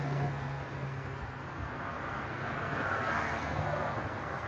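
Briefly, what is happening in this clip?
Outdoor road-traffic noise with a vehicle engine running: a steady low hum under a noisy rush, with a couple of faint clicks.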